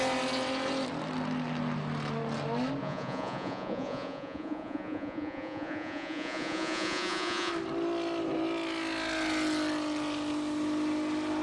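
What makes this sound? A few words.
race car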